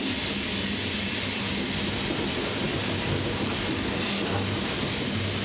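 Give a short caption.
Freight train running, heard from aboard a car.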